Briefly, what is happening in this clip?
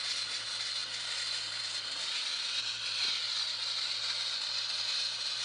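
Wet-blasting nozzle jetting a water-and-sand mix at about 90 psi onto a metal car body panel: a loud, steady hiss as it strips the paint to bare metal, with a low hum beneath.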